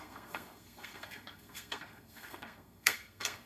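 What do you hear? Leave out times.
Scattered light clicks and knocks.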